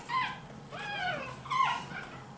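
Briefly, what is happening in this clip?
Five-week-old Pekingese puppies whimpering.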